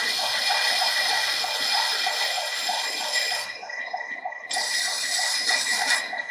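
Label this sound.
file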